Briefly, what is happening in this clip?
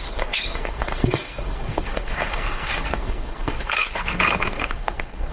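Close-miked eating sounds: small mouth clicks and chewing, with a metal spoon clinking against a ceramic plate.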